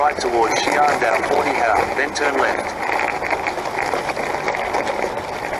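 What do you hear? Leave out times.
Bicycle rolling down a rough gravel track.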